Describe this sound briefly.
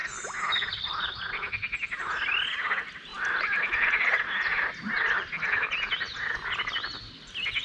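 Frogs croaking in chorus.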